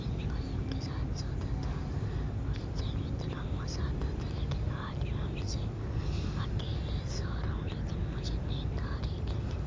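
A steady low rumble with many short, faint, indistinct voices scattered over it.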